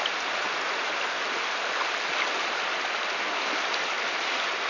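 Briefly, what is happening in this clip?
Shallow seawater washing over sand at the water's edge: a steady, even hiss.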